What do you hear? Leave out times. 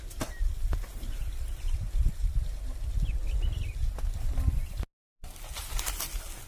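Outdoor field ambience.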